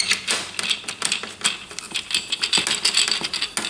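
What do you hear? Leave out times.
A screwdriver backing two screws out of a Brother HL-1110 laser printer's high-voltage circuit board and frame.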